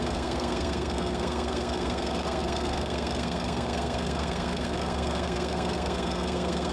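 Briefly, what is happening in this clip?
A machine running steadily: a constant mechanical hum and whirr with several fixed tones, unchanging throughout.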